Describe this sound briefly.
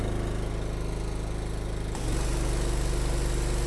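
Honda GX390 single-cylinder engine on a gas pressure washer running steadily after a carburetor repair that cured its no-start.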